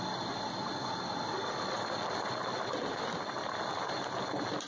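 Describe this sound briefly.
Spinach and potato pieces at a hard boil in a large pot on a gas stove.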